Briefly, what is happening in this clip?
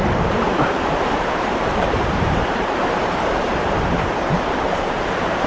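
River water rushing steadily in a continuous hiss, with uneven low gusts of wind buffeting the microphone.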